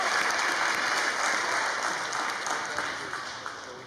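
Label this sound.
applause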